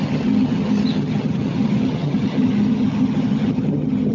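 Steady low rumble with a constant low hum, an outdoor noise bed with no single event standing out.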